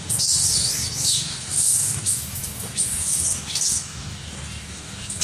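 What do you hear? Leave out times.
Macaques screeching.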